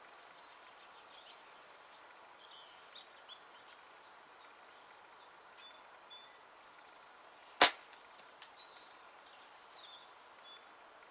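Flatband slingshot shot: about eight seconds in, a single sharp, loud snap as the tapered Gong Chi bands are released and fling a 7mm steel ball. Faint birdsong chirps come and go in the background.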